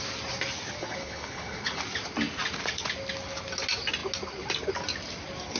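Scattered light clicks and taps of utensils against dishes, with one sharper click about four seconds in.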